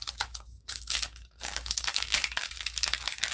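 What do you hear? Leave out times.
Foil wrapper of a Pokémon TCG booster pack crinkling as it is picked up and handled.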